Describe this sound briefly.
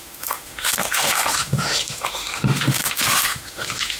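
Clear slime with eyeshadow powder mixed in, kneaded, squeezed and folded by hand, giving irregular sticky crackling and popping clicks.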